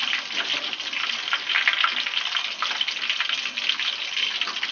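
Pieces of duck deep-frying in hot oil in a wok: a steady sizzle full of small crackles and pops.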